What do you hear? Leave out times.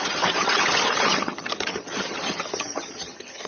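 Crumpled wrapping paper crinkling and rustling as it is pulled open by hand.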